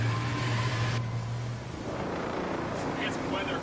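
Steady low hum of ship's deck machinery with a hiss over it. The hiss drops away about a second in and the hum stops abruptly about two seconds in, leaving quieter deck noise with faint voices.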